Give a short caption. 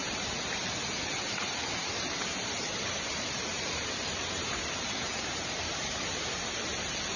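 Steady rushing of a rain-swollen river, its raised flow of water running over a stony bed.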